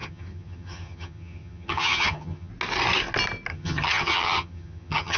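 Kitchen handling noises: rasping, scraping and rustling in irregular bursts, with a few sharp clicks, as things are moved and opened on the worktop.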